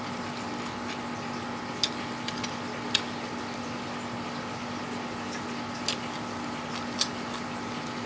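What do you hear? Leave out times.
Mouth sounds of eating: wet chewing and slurping of instant noodles and raw papaya leaves, with scattered sharp clicks, over a steady background hum.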